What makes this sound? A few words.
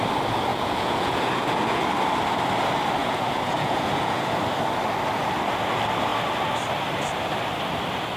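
ocean waves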